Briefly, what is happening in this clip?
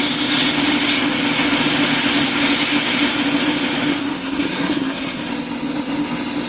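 Steady whir of an electric blower with a rushing-air hiss.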